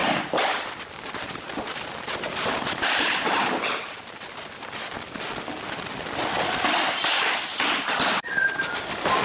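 Laminate floor planks being fitted and knocked into place with a hammer striking a brick that serves as a tapping block: a run of sharp knocks and clatter of wood on wood.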